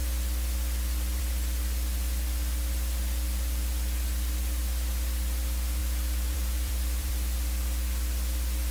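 Steady electrical hum with a constant hiss, the mains hum and noise of the recording microphone and its chain, with nothing else sounding.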